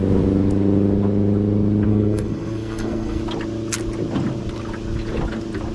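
Small outboard motor running steadily, then dropping to a quieter running about two and a half seconds in. A few sharp clicks sound over it.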